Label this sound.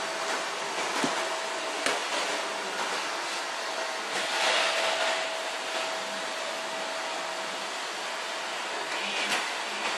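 fan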